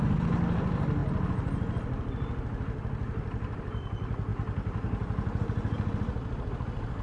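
Small motorcycle engine running at low speed as the bike rolls slowly, a steady low sound with a fast, even pulse.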